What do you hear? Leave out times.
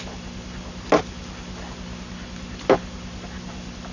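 Scattered light clicks and knocks, about seven in all.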